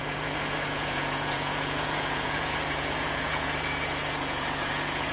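Second-generation Mitsubishi Pajero's engine idling steadily, an even low hum with no revving.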